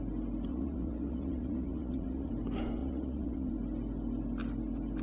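Steady electrical hum and background noise from a desktop recording setup, with a few faint, sparse computer keyboard clicks.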